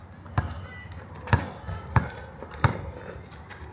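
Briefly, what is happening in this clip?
Basketball dribbled on an outdoor asphalt court.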